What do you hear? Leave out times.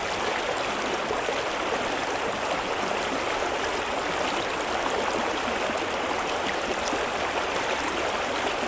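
Shallow river flowing over stones in a riffle, a steady rush of running water.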